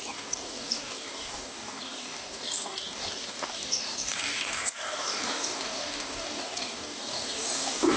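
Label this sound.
water leak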